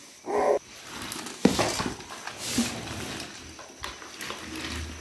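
A toddler's plastic baby walker rolling and rattling across a hard floor, with a sharp knock about one and a half seconds in and scattered clicks and clatter; a toddler gives a short vocal sound near the start.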